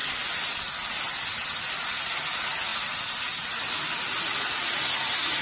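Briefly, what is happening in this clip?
BOPP packing-tape slitting and rewinding machine running at speed, a steady loud hiss with no breaks or changes.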